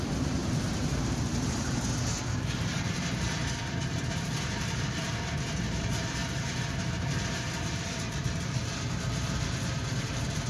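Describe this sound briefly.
Continuous conveyor-belt nut roasting machine running.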